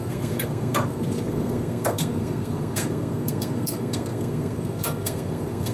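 Irregular light metallic clicks of a hand transfer tool and latch needles on a knitting machine's metal needle bed, as stitches are moved by hand to decrease. About a dozen clicks come unevenly over a steady low hum, the loudest right at the end.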